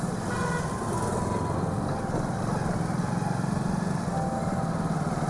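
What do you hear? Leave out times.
Motorcycle engine running steadily as the bike cruises slowly along a town street, with road and traffic noise around it.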